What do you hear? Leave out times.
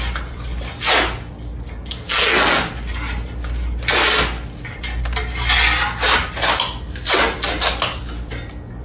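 A roll of tape being pulled off in repeated short rips as it is wound around a shovel handle, with small clicks from handling the handle between pulls.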